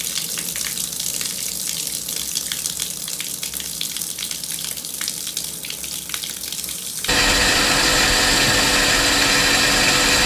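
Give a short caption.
Water running steadily from a tap.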